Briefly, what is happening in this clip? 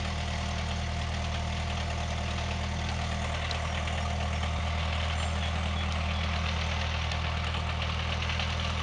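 Skid steer loader's engine running at a steady speed.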